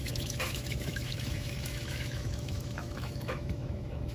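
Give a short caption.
Gasoline pouring from a string trimmer's fuel tank into a stainless steel bowl, a steady splashing trickle, with a few knocks and clicks from the handling.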